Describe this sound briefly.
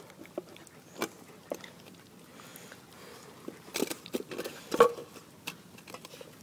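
Bernese mountain dog and Chinese crested puppies eating fruit.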